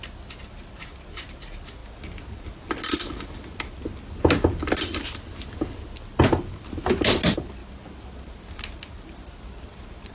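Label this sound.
torque wrench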